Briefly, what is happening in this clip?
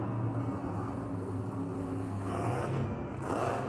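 Monster truck's supercharged V8 engine running loud, revving up in repeated surges over a steady low drone as the truck spins and jumps.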